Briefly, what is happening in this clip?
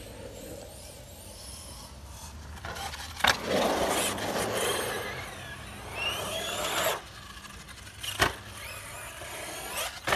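Arrma Outcast 6S electric RC stunt truck driven hard in short bursts: the brushless motor whines up and down in pitch while the tyres scrub and squeal on concrete, with several sharp knocks as the truck bangs down or hits the bowl.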